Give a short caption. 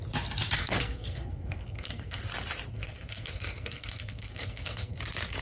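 Plastic and foil seasoning sachets from a Mi Goreng cup noodle being torn open and handled.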